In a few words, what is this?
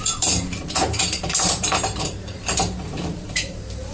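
wrench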